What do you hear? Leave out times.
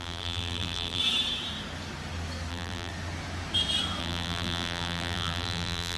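Busy city street traffic rumbling steadily.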